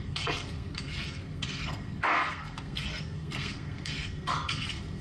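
Vegetable peeler scraping the skin off a potato in repeated short strokes, roughly two a second, with one louder stroke a little over one and a half seconds in.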